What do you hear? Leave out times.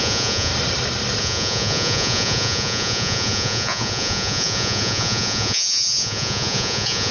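Spoon stirring a pot of simmering chicken curry as a flour slurry is mixed in to thicken the gravy, with a few light clinks of the spoon against the pot over a steady hum.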